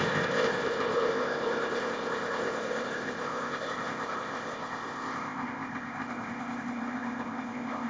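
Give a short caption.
Timesaver 960-1MW wet-type belt grinder running: a steady mechanical whir with a constant hum.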